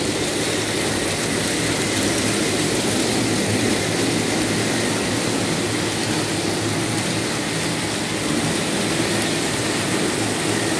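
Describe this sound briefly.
Märklin H0 model trains running on the layout's tracks: a steady whir of small electric motors and rumble of wheels on the rails.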